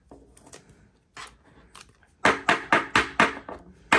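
Rigid plastic card top loaders clacking against a tabletop as cards are handled and sleeved. Faint clicks come first, then about half a dozen sharp taps in quick succession about two and a half seconds in, and one more near the end.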